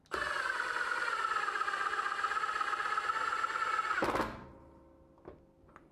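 Milwaukee M18 FID2 cordless impact driver, on its lowest power setting, driving a long wood screw into a block of wood for about four seconds. It stops abruptly with a short falling whine as the motor spins down, followed by a few faint clicks.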